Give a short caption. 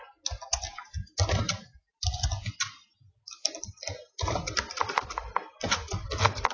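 Typing on a computer keyboard: short bursts of keystrokes with brief pauses.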